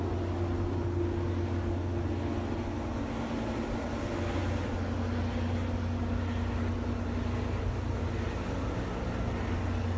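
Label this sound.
diesel train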